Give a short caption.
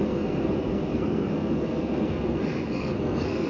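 Airbus A319 cabin noise during the climb-out after takeoff: a loud, steady roar of the jet engines and rushing air, heard from a window seat.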